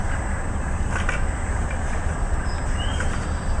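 Wind rumbling steadily on the microphone over a small fire of burning fatwood shavings, with a few faint crackles.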